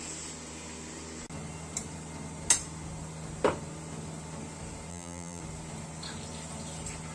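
Egg being fried on a hot tawa: two sharp knocks about a second apart over a steady hiss and low hum from the hot oil and flame.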